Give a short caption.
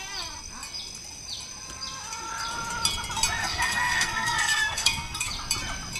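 Herd of goats with neck bells clinking and ringing, mixed with animal calls.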